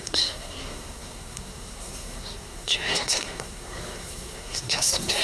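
A woman whispering close to the microphone, in two short stretches about three and five seconds in, with a few soft clicks near the start.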